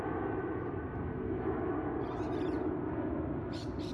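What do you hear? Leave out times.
A steady engine drone, its pitch sagging slowly, over a low rumbling noise.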